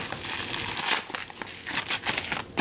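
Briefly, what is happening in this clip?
Yellow padded paper mailer crinkling and tearing as it is handled and ripped open by hand: a run of irregular crackles.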